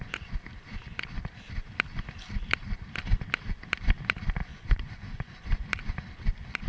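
Running footsteps on grass and stony ground, heard through a chest-mounted action camera: an irregular series of thuds with sharp clicks and knocks among them.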